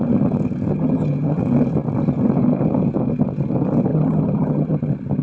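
Diesel engine of a red Mahindra tractor running steadily under load as it drags a levelling blade across tilled soil.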